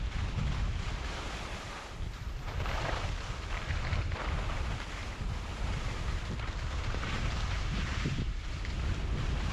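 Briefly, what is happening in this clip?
Wind buffeting the microphone at downhill speed, a steady low rumble.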